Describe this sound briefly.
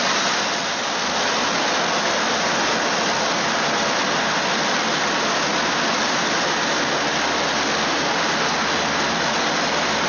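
Turboprop aircraft engines and propellers running loud and steady, a dense rush of noise.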